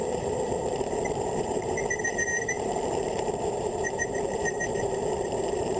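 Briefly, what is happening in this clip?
Loud, steady rush of wind over a handlebar-mounted camera on a road bike coasting fast downhill.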